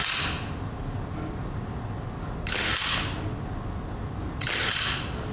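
A still camera's shutter firing three times, about two seconds apart, each a short, sharp mechanical click.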